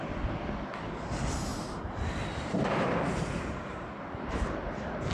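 A whiteboard being rubbed with a duster, then a single loud thump about two and a half seconds in and a sharp click near the end.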